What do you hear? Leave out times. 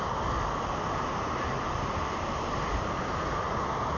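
Steady, loud rushing noise with no clear pitch or rhythm.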